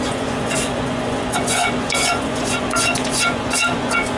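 A cooking utensil stirring and clinking against a frying pan of sausages and vegetables: a series of light scrapes and metallic clinks, growing busier after the first second and a half, over a steady low hum.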